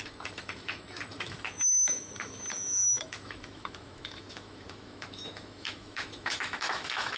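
Sparse taps and clicks, with a brief high steady tone for about a second and a half around one and a half seconds in. From about six seconds in, scattered audience clapping fills the rest.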